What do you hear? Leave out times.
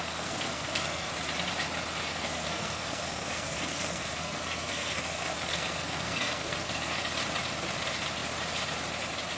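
Ford tractor engine running at a steady speed, driving a corn sheller that is shelling ears of maize: a constant loud mechanical din with faint scattered rattles.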